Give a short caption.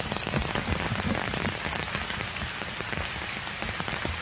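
Heavy rain falling steadily on leaves and the forest floor, a dense patter of drops.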